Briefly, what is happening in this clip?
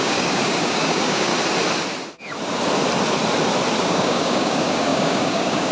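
White water of a mountain river rushing over and between boulders in rapids, a steady loud rush.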